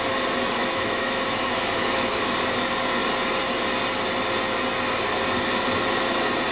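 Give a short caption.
Vacuum cleaner running on its lowest setting, its hose nozzle drawn through a long-haired cat's fur.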